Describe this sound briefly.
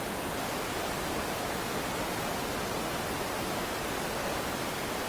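Steady, even hiss of noise with no distinct events in it.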